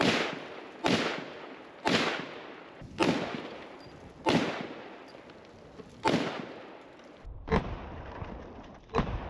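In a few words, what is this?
rifle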